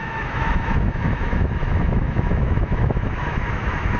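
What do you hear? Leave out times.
Small motorcycle engine running while riding.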